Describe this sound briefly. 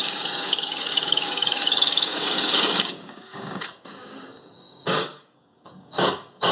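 Workshop power tools running in separate stretches.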